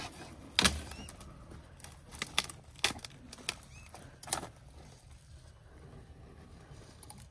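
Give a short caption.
African elephant browsing on a dry thorny bush: twigs snapping and dry branches crackling and rustling in irregular clicks.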